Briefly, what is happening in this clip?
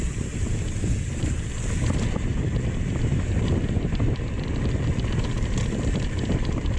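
Mountain bike descending dirt singletrack at speed: wind buffeting the camera's microphone over the rumble of knobbly tyres on the trail.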